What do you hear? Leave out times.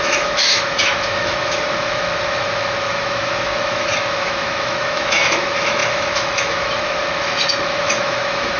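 Bandsaw blade being hooked onto the saw's wheels by hand.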